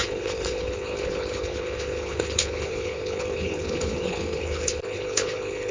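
A few sharp plastic clicks and taps as hamster-cage tube pieces are handled and snapped together, over a steady electrical hum.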